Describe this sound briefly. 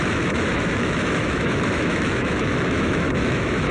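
Loud, steady wind rush buffeting the microphone of a camera moving along a road, with no clear engine note.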